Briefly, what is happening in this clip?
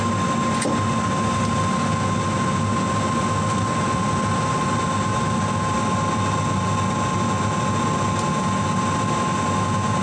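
In-cab running noise of a BB 17000 electric locomotive moving slowly through a depot yard.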